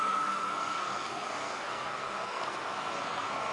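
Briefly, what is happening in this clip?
HO scale model freight train running past on the layout track.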